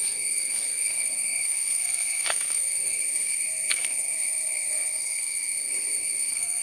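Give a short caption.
A steady high-pitched drone with overtones, over sparse clinks of utensils on a stainless steel kadai.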